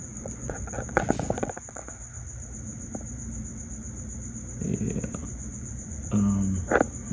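A steady, high-pitched pulsing trill runs throughout, like an insect's. Scattered light taps and rustles of handling sit over it, clustered about a second in and again near the end.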